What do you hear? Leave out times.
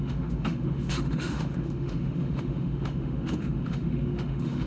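Close-up chewing of a crisp salad of romaine lettuce, cucumber and croutons, with many small irregular crunches over a steady low hum.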